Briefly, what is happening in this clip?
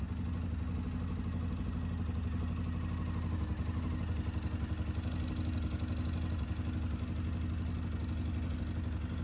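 Suzuki KingQuad 750's single-cylinder four-stroke engine idling steadily on its first run after being rebuilt and refitted to the frame, running smoothly and sounding healthy to the owner.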